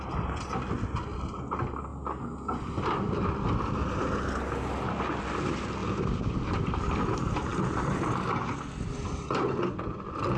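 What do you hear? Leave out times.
Tracked hydraulic excavator running steadily while its steel bucket scrapes through rocks and soil in a trench, with stones clattering and knocking against the bucket many times.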